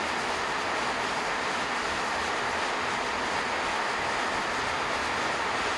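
Steady, even rushing noise of a diesel multiple unit running slowly in on the curve, with no distinct engine note or wheel clicks standing out.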